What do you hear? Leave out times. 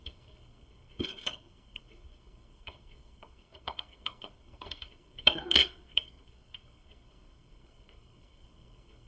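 Small metal strap-end hardware being fitted onto a fabric strap by hand: scattered light clicks and taps.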